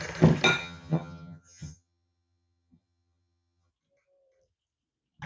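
Air and hydraulic fluid blowing back into the oil tank of an XDRC 945 RC excavator as its stick cylinder is pushed by hand, with the pump off and the valve held open. It comes as one rough, sputtering burst of about two seconds near the start.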